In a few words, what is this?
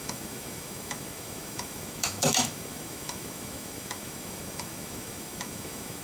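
pendulum clock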